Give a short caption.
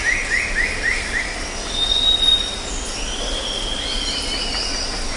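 Forest ambience of several birds calling over a steady high insect hiss.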